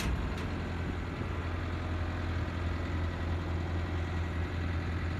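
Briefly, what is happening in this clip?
Silage bagging machines running with a steady low hum that grows gradually louder.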